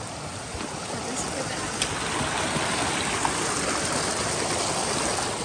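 Mountain creek rushing over rocks, getting louder toward the middle and dropping off near the end as the log footbridge is crossed, with a few light knocks of boots on the log.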